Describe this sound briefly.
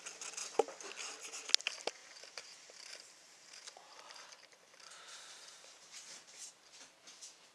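4½-week-old Saint Bernard puppies wrestling on fleece bedding in a wooden whelping box: quick clusters of sharp clicks and scratches from their claws and scuffling.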